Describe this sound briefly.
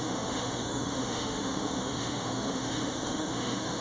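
Steady drone of a workshop motor running.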